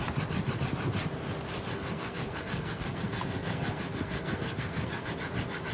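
Chef's knife finely mincing pickled cucumbers on a cutting board: a fast, even run of light blade taps, with a slightly louder knock near the end.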